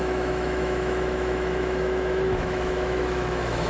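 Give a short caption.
Cat 297C compact track loader's diesel engine running steadily, heard from inside the operator's cab, with a constant tone riding over the engine rumble.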